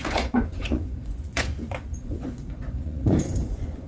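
A tarot deck being shuffled by hand: irregular soft card flicks and slaps, with one louder knock about three seconds in.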